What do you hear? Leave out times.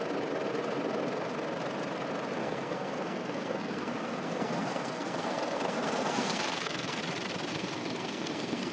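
Automatic car wash heard from inside the car: water jets spraying and drumming on the glass and body, and spinning brushes scrubbing across the windscreen, over the hum of the wash machinery.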